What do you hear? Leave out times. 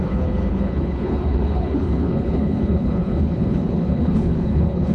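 Tram running along, heard from inside the passenger car.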